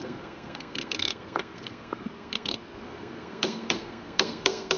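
Light hammer taps on a punch, closing up the metal case of a small geared stepper motor. There are a few scattered taps at first, then a quicker run of about four taps a second in the second half.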